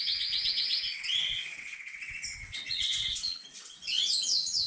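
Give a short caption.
Several caged finches singing together: a near-continuous stream of high twittering, sliding whistles and fast rattling trills, with low handling bumps underneath.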